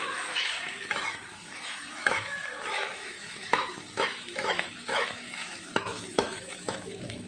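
Fried rice being stirred and turned in a frying pan with a spatula: irregular scrapes and knocks of the spatula against the pan over a soft sizzle.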